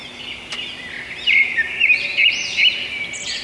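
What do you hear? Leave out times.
Birds chirping and twittering in repeated bursts of quick, high notes over a faint steady background.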